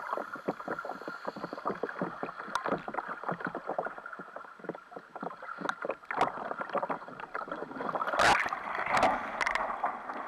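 Muffled gurgling, crackling and knocking of water around a camera mounted on a capsized kayak's deck. About eight and a half seconds in, two loud splashes as the kayak rolls back upright, then water lapping against the hull.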